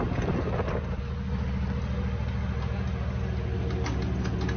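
LiAZ-677MB city bus's V8 petrol engine running steadily, with a few light rattles about four seconds in.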